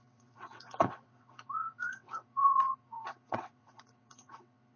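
A person whistling four short notes in the middle, the first rising, while the plastic shrink wrap on a box of hockey cards crinkles and tears with a few sharp crackles.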